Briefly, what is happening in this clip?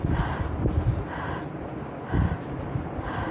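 Thick slime squelching, with soft wet pops and clicks as it is poured onto a board and poked with fingers.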